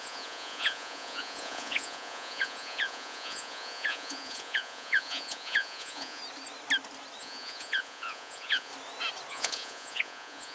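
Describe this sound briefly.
King quail chicks peeping.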